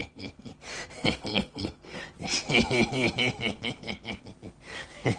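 A man making wordless, playful vocal noises, with the rustles and knocks of a cardboard box being handled.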